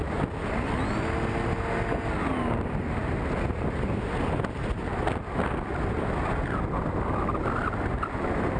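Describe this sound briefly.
Wind buffeting the onboard camera's microphone on a Hobbyking EPP-FPV foam plane in flight, with the electric motor and propeller whining underneath, its pitch rising and falling again and again.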